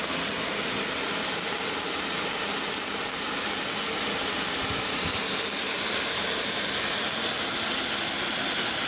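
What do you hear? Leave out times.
Four 12 cm cake fountains burning together: a steady spraying hiss that slowly sinks in pitch.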